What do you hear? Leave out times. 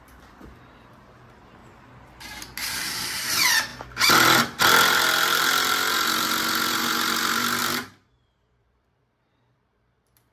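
Cordless power driver sinking screws through a door jamb at the hinge.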